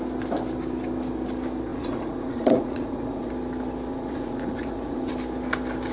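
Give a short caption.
A paper yeast packet being handled and torn open, with faint crinkles and ticks over a steady hum.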